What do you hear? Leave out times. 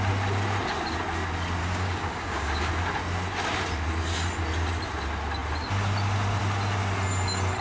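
Komatsu crawler bulldozer's diesel engine running under load as it pushes rock and dirt: a loud, steady low drone that dips and shifts slightly now and then, under a wide rough noise.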